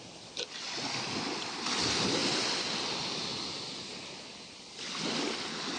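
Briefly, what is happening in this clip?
Small Black Sea waves breaking and washing up onto a sand-and-shell beach.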